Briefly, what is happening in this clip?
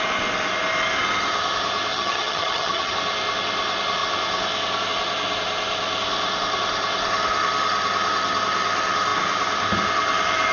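Milling machine spindle running with a steady hiss and whine while a carbide boring bar cuts the ball end of a metal button blank in a 5C collet.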